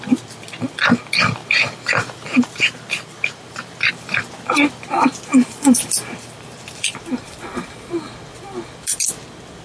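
Fox squirrel gnawing and chewing a nut: an irregular run of small sharp crunches and clicks, several a second, with one louder crack about nine seconds in.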